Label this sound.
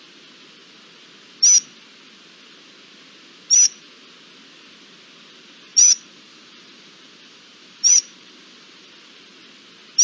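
animal call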